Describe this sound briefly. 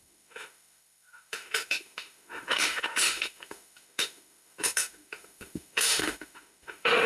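A racing helmet and HANS device being handled and fitted together: irregular knocks, clicks and rustles.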